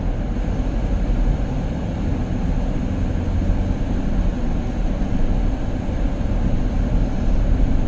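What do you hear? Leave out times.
A car heard from inside the cabin: a steady low rumble of engine and road noise.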